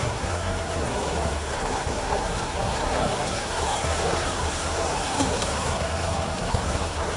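Floodwater sloshing and churning steadily around a cycle rickshaw's wheels as it wades through a flooded street, over a low steady rumble.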